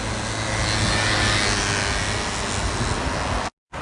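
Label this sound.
traffic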